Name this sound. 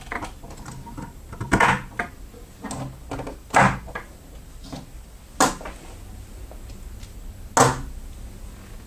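mallet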